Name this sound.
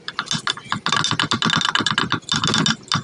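paintbrush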